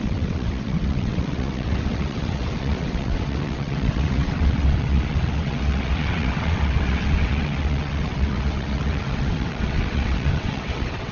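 Steady rain and gusting wind in a thunderstorm, with wind noise on the microphone making a low rumble.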